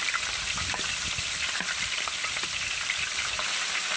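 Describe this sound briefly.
Whole mutton legs, already cooked in gravy, frying in hot oil in a large metal pot. A steady sizzle runs throughout, with scattered pops and crackles.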